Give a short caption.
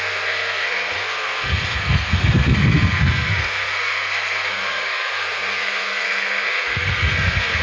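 Wood lathe running as it turns a geta bera drum shell, with a hand rubbing the spinning wood: a steady hiss over a faint hum.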